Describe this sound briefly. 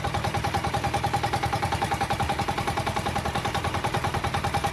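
Outrigger boat's inboard engine running steadily at trolling speed, with a fast, even putter.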